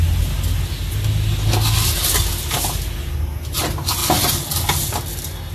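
Cooking oil heating in an iron kadai over a gas burner: a low steady burner rumble with scattered soft crackles and patters from the oil through the middle, and one sharper small click.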